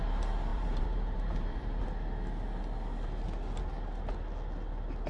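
A heavy vehicle engine running steadily under a constant rushing hiss, with a few faint clicks.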